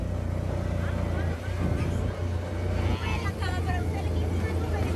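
Small motorcycle engine running steadily, heard from on the bike, with brief shouts of voices in the middle and near the end.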